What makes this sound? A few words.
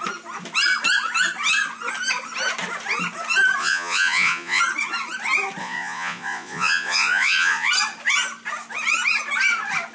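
puppies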